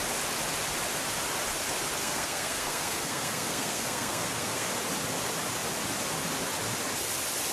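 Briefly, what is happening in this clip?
Glacial meltwater rushing over rocks and ice in a steady, even rush.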